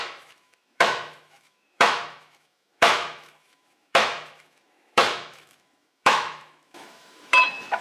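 A flat steel smash burger smasher pounding a slice of beef under cling film on a cutting board: seven heavy strikes about a second apart, each ringing out briefly, then a lighter clatter near the end.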